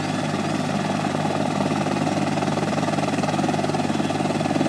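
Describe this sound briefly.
An engine running steadily at a constant pitch, a continuous low hum with a few faint steady high tones above it.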